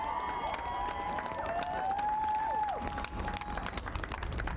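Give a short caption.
Crowd applauding and cheering.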